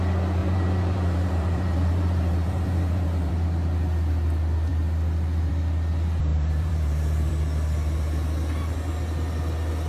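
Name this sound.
excavator engine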